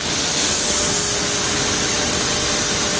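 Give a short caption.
Blast furnace taphole drilling machine running steadily with a low mechanical hum.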